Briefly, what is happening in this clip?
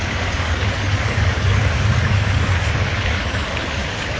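Steady rushing of water over rocks in a creek.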